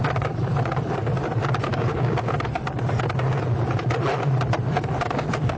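Motorcycle engine running steadily in a low gear as it climbs a rough off-road track, with frequent knocks and rattles from the bumpy ground.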